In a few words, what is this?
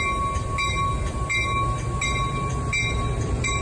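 train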